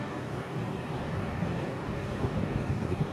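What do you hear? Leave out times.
Steady jet roar of an Airbus A380's four Rolls-Royce Trent 900 engines on landing approach, slowly growing louder as it nears.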